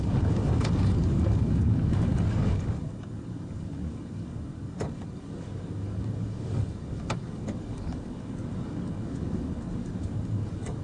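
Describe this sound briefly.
Cabin noise of a Nissan NV200 van driving a narrow, winding hill road: a low engine and tyre rumble with scattered knocks and rattles.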